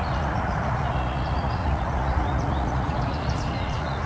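Songbirds chirping, with a few short trills, over a steady hum of honeybees.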